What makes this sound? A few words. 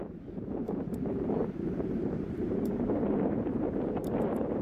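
wind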